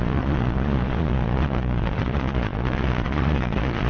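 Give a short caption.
Steady wind rushing over a hood-mounted camera as a car drives fast, with its engine and tyres muffled underneath.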